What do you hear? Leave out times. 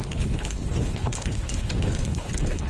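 Mountain bike riding down a dirt singletrack: steady rumble of wind on the microphone with a continuous clatter of the bike and its tyres over the rough ground.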